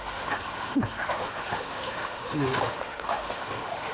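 Shallow water splashing and sloshing as hands stroke and grip giant eels moving at the surface, with a few small splashes and drips.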